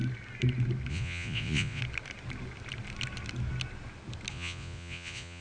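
Male footballers' shouts of celebration just after a goal is scored, loudest in the first two seconds and then dying down, over a scatter of light clicks.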